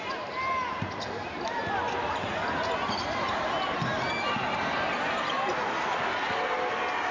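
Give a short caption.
Live basketball game sound: a ball dribbling on a hardwood court under a loud, steady background of crowd and player voices echoing in a gym.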